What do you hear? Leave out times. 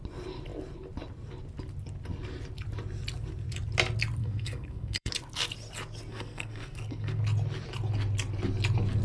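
Close-miked eating by hand: wet chewing and lip smacks over mouthfuls of oily mutton curry and rice, with squelching as fingers mix the curry into the rice. Many short wet smacks and clicks come in quick succession.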